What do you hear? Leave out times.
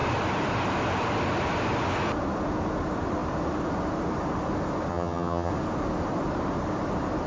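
Steady in-flight aircraft noise heard from inside the aircraft: a dense rush of airflow and engine drone with a faint steady whine.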